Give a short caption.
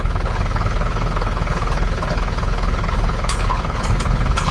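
An engine running steadily at an even, low pitch.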